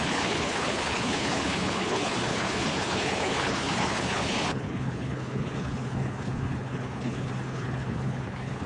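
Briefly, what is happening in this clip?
Steady low drone of a tour boat's engine under rushing wind and water noise.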